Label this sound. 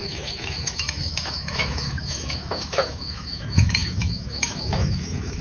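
insect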